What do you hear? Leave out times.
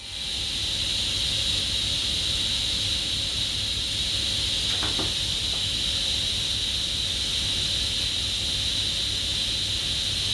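A power saw running and cutting notches into a glued-up wooden block, steady throughout.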